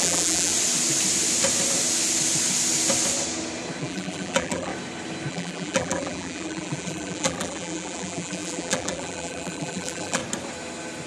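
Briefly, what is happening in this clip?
SAVEMA feeder-conveyor belt and thermal transfer printer running.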